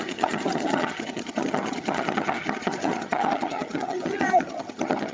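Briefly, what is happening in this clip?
Paintball markers firing in rapid strings of pops, with players' voices shouting over them.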